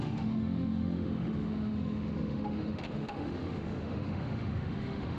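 Cross-shaped lug wrench tightening a car's wheel nuts, with a couple of light metallic clicks about two and a half seconds in, over a steady low mechanical hum.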